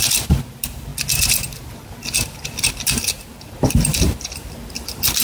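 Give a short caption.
A key being jiggled and turned in a cheap brass euro profile lock cylinder: clusters of small metallic clicks and rattles, with the other keys on the ring jangling. A key not cut for this cylinder is being worked until it turns, which shows how loose the lock's tolerances are.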